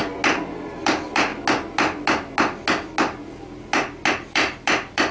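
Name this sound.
hammer on anvil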